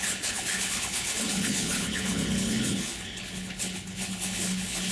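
Paintbrush scrubbing paint into a stretched canvas in rapid back-and-forth strokes, a scratchy rubbing at about five or six strokes a second. It eases off about three seconds in and then picks up again.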